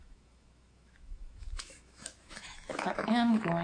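Scissors snipping sticker paper: a short run of quick, sharp cuts in the middle, then a woman's voice starts to speak near the end.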